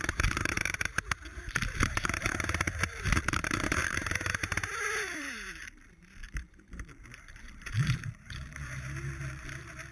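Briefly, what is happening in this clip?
Underwater sound heard through a GoPro's waterproof housing.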